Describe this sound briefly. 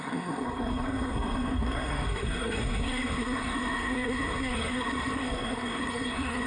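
Simulated diesel truck engine from an RC truck's sound module, running with a steady drone.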